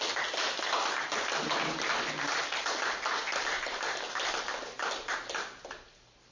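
Audience applauding, separate hand claps standing out, dying away about five and a half seconds in.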